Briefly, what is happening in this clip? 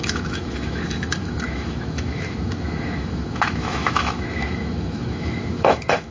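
Raw eggs being cracked, one at a time.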